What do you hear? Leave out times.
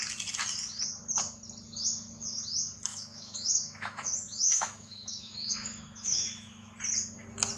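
Many small birds chirping continuously in short, high-pitched, overlapping calls.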